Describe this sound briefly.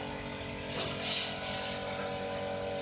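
Water spraying from a self-service car wash machine's spray gun onto a van's bodywork, over the steady hum of the machine's pump.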